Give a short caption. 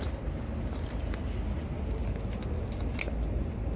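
A meerkat digging in sandy soil with its front claws.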